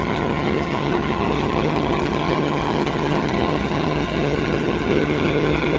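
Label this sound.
model train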